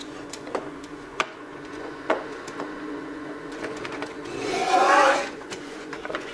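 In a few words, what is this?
monitor stand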